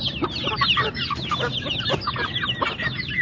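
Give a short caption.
A flock of young chickens peeping and clucking without a break, a dense run of short, high, falling chirps.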